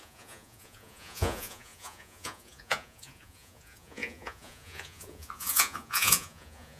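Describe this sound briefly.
Eating sounds: snow crab legs cracked and snapped apart by hand, with chewing.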